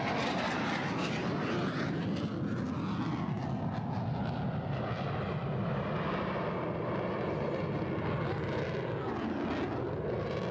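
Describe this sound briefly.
Jet noise from an F-15 Eagle's twin Pratt & Whitney turbofan engines during a low, slow-speed fly-by. It is a loud, steady roar whose pitch slowly shifts as the jet passes.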